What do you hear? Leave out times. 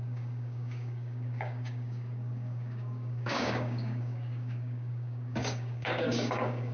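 Knife cutting a mango on a plastic cutting board.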